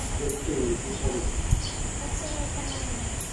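Outdoor background: a steady high-pitched insect drone, with faint low wavering calls underneath.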